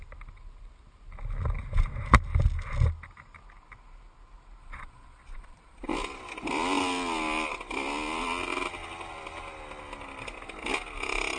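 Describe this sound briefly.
Dirt bike engine running as it is ridden, its pitch rising and falling with the throttle.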